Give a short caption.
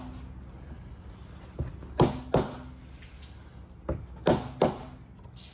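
Mallet blows on a wood chisel cutting into timber.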